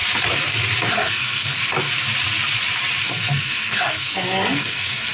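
Anchovy stir-fry sizzling in hot oil in a non-stick wok with a steady hiss, as a wooden spatula stirs it, knocking and scraping against the pan several times. The ingredients are being stirred until evenly mixed.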